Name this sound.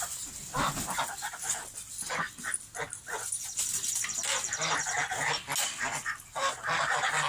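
goose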